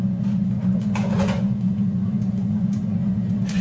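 Steady low electrical hum of a kitchen appliance, with a short clatter about a second in and a light click near the end.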